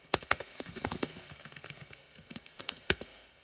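Typing on a computer keyboard: an irregular run of quick key clicks that starts just after the beginning and stops a little before the end.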